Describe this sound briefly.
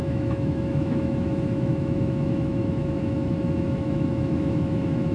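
Cabin noise of a Boeing 737-800 climbing after takeoff: its CFM56-7B jet engines and the airflow give a steady low rumble, with one constant whine over it.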